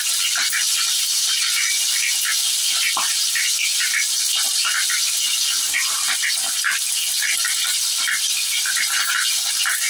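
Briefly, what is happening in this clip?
Pork frying in hot oil in a wok: a steady sizzle with many small crackling pops that starts suddenly.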